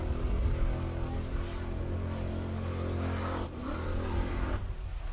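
Formula Offroad buggy's engine revving hard under load as it churns through a river crossing, with the rush of water spray over it. The engine sound breaks off abruptly a little before four seconds in, comes back briefly with a rising rev, and drops away near the end.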